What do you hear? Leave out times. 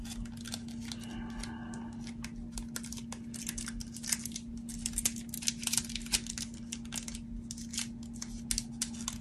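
Thin clear plastic card sleeve being handled, giving faint, irregular crinkling and crackling throughout. A steady low hum runs underneath.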